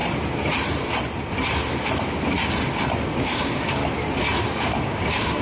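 Cannery packing-line machinery running steadily, a conveyor carrying open tuna cans into a canning machine, with a regular mechanical clatter and hiss about twice a second.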